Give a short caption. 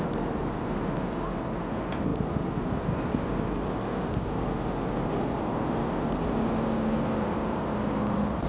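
Steady city street noise: road traffic rumble mixed with wind buffeting the microphone.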